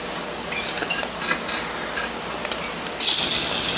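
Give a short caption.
A metal fork stirring dry panko and Italian breadcrumbs with grated Parmesan in a ceramic baking dish.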